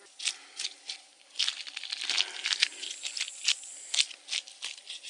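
Knife cutting the head off a freshly caught chub: an irregular run of crunching and scraping clicks as the blade works through the fish, busiest about two to three seconds in.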